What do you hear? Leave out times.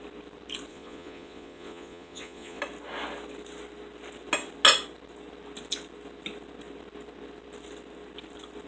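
Forks clinking and scraping against dinner plates while eating.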